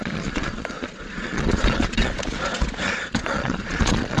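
Mountain bike riding over a rocky, rooty trail: tyres rolling and crunching over stones, with the bike rattling and knocking irregularly.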